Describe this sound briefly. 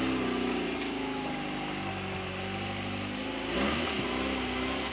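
Rock-crawler buggy's engine revving in repeated bursts, its pitch rising and falling as it works the buggy up a steep rock ledge.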